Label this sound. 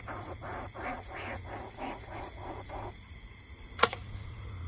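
rat call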